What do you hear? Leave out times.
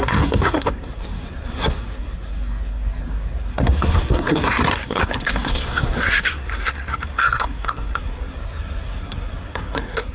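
Hands rummaging through a cardboard box of small trinkets and jewelry boxes: objects clattering and scraping against each other and the cardboard in three spells, over a steady low rumble.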